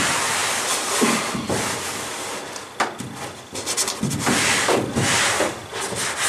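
Hands sliding and pressing over a sheet of thin carpet laid against the fuselage wall, a run of irregular swishing rubs that die away near the end.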